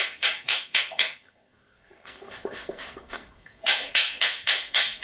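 Quick, even hand claps, about four a second, in two runs with a fainter stretch between them.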